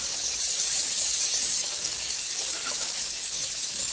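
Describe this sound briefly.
Steady high hiss.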